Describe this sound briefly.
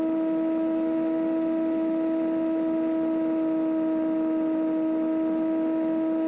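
Cessna 172N's four-cylinder Lycoming engine and propeller droning steadily in cruise, a strong held tone with higher overtones over rushing wind noise.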